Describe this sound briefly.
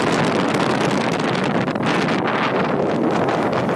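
Wind blowing hard across the microphone in loud gusts, with several brief lulls.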